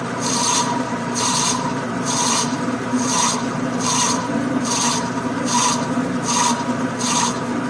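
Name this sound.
lathe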